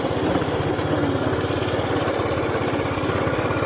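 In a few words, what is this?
engine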